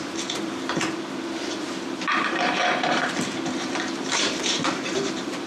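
A drink bottle being handled after a drink: scattered clicks and crinkles of the bottle and its cap, in two clusters about two and a half and four and a half seconds in, over a steady low hum.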